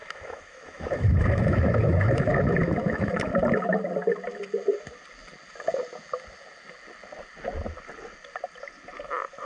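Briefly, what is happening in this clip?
Muffled underwater sound through a camera's waterproof housing.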